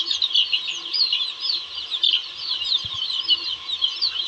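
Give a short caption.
A large flock of young chicks peeping continuously: a dense chorus of short, high, falling cheeps, with a faint steady hum underneath.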